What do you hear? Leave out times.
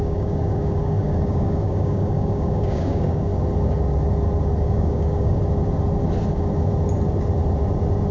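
A steady low rumble with a constant mid-pitched hum, like running machinery or ventilation.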